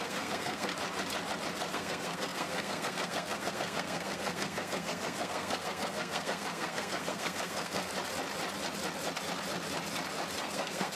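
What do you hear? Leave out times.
MB-L160 crusher bucket on a Bobcat compact track loader crushing rubble.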